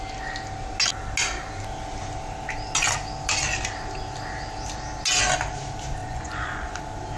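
Metal spoon stirring paneer curry in a steel kadhai, clinking and scraping against the pan several times, over a faint steady hum.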